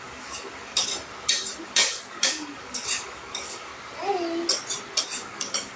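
Spoons and forks clinking and scraping against bowls and plates while eating, in a quick, uneven run of short sharp clicks. A brief voiced sound comes about three and a half seconds in.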